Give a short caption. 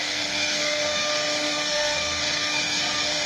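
CNC router spindle running at speed, its bit cutting a relief pattern into a wooden door panel: a steady whine of several pitches over the hiss of the cut, at an even level throughout.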